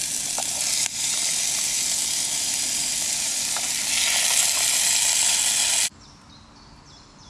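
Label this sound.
gas stove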